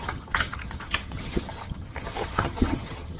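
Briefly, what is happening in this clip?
Clear plastic shrink-wrap film being pulled and peeled off a cardboard box by hand, crinkling and crackling irregularly.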